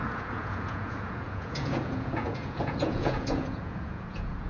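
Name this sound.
grill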